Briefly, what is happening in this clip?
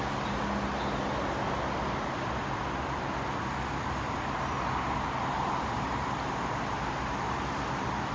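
Steady outdoor background noise, a broad rushing sound that swells and fades slowly, with a few short bird chirps now and then.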